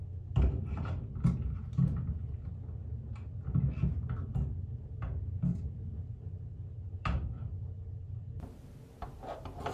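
Scattered light clicks and knocks from the fibre laser etcher's metal head unit and thumb screw being handled and wiggled into place on its vertical column, over a low steady hum.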